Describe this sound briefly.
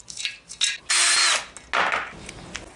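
Tool and metal-part noises from a small air-cooled single-cylinder engine being dismantled by hand: a series of short bursts and clinks as the cylinder comes off and the piston is pulled out.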